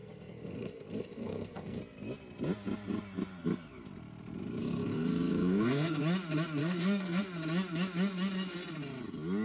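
Small dirt bike's engine revving, its pitch rising and falling over and over: short throttle blips at first, then much louder from about halfway through as the bike pulls away and rides across the mud.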